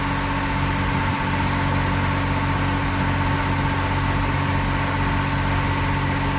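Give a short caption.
Touchless automatic car wash machine running: a steady mechanical hum with several held tones over the hiss of high-pressure water spraying onto the car.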